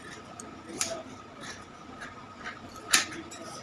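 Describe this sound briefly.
Tailor's scissors cutting through cloth, a few sharp snips of the blades.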